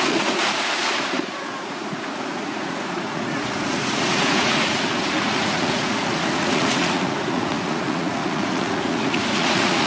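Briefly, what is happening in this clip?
Small waves breaking and washing up a sandy beach.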